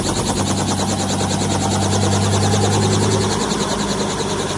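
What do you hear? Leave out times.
Light two-blade helicopter running on the ground with its main rotor turning: a fast, even chopping beat over a steady engine hum.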